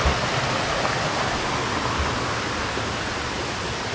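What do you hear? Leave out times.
Steady rush of water falling over small limestone cascades into pools.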